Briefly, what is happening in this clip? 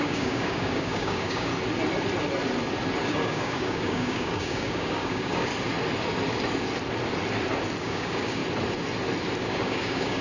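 Automatic pillow-type face mask packing machine running steadily, an even mechanical noise without sudden breaks.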